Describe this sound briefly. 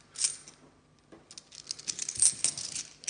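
A handful of cupronickel 50p coins clinking against each other as they are thumbed through by hand.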